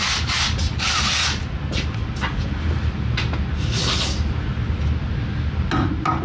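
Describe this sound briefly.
Scattered clicks and rattles of hand tools.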